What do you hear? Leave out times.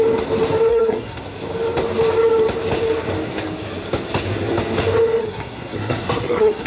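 Level-crossing warning bell ringing with a steady pulsing clang.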